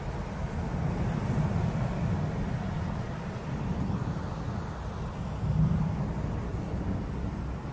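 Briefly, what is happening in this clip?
Summer storm in a city: steady rain with traffic noise and deep rumbles.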